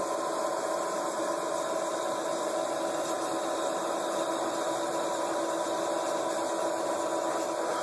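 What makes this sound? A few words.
milling machine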